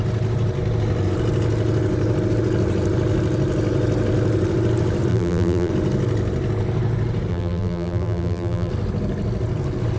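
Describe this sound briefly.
A small boat's motor running at a steady speed while the boat is underway, a loud even drone.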